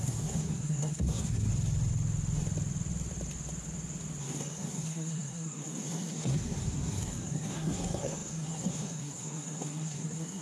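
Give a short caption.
A steady low hum with a thin, high-pitched steady drone over it, broken by scattered sharp knocks.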